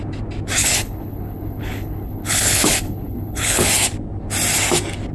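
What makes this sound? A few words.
spray can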